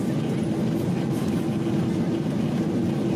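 Steady cabin noise of a Boeing 777-300 in flight: engine and airflow noise with a faint steady hum.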